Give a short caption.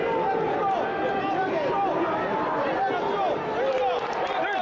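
Crowd in a large arena: many voices shouting and talking over one another.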